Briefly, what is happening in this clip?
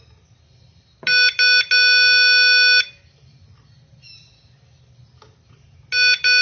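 Power Probe 4 circuit tester beeping as its tip is pressed onto the pins of a 12-pin transmission connector, its tone signalling continuity.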